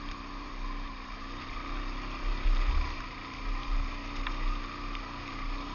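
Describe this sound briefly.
Suzuki DR-Z400S single-cylinder four-stroke engine running steadily as the bike rides along a dirt trail.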